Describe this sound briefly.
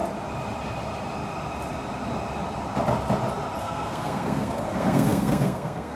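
Cabin running noise of a moving Kawasaki–Nippon Sharyo C151 metro train, a steady rumble of wheels on rail.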